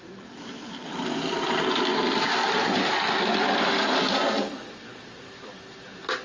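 Bachmann HO scale model streetcar running on DC track, its small motor and wheels giving a steady whir that builds over about a second and cuts off just under five seconds in. A single sharp click comes about six seconds in.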